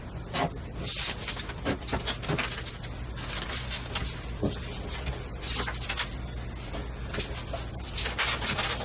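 Sheets of paper being handled and folded on a wooden bench, sped up: rapid irregular rustles, crinkles and light taps, over a steady low room hum.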